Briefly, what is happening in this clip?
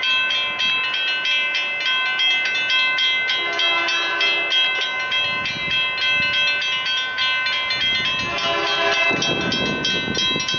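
Railroad grade-crossing bell ringing steadily throughout while a train sounds its horn in four separate blasts, the last one the longest and falling slightly in pitch as the locomotive reaches the crossing. After the horn the train's wheels rumble steadily over the crossing.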